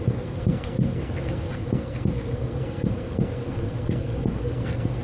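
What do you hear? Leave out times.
Abdominal percussion.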